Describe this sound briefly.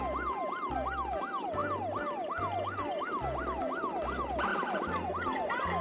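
Emergency-vehicle siren in a fast yelp.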